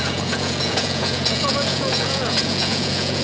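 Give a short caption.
Miniature C.P. Huntington-style park train running steadily, heard from an open passenger car: a constant low engine hum with the rumble of the ride.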